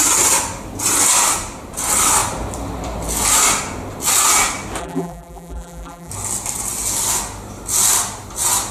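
Pencil scratching along the foot of a door frame in a run of short strokes, about eight, marking where the door sits, with a pause about halfway through.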